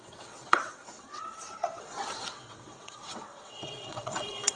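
Hands handling a suitcase's interior compression strap and nylon lining: a sharp click about three-quarters of a second in, then soft rubbing and rustling, with a few light clicks near the end.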